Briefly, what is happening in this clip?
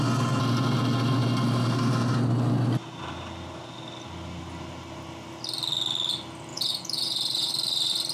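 Metalworking machine tool running with a steady hum; the sound cuts in and out abruptly at several points. In a quieter middle stretch a high-pitched squeal comes and goes, and a few sharp clicks follow before the hum returns.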